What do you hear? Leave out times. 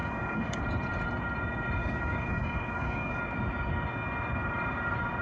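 Distant approaching Union Pacific freight train, with a steady high ringing tone held throughout over a constant low rumble.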